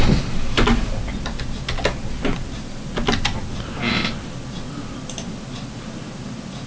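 Computer keyboard keys being typed: a run of sharp keystrokes over the first four seconds or so, then a few fainter clicks.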